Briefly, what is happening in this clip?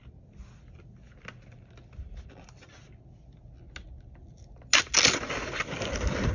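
Handling noise while a Dexcom glucose sensor is being changed.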